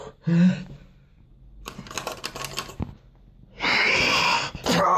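A metal door handle and latch being worked, giving a quick run of clicks and rattles, followed about four seconds in by a loud rasping noise.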